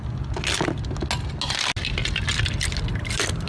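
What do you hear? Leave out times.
Cooked field snail shells clinking and clattering against a metal ladle and an aluminium wok as they are scooped out and tipped onto a woven bamboo tray, in irregular bursts.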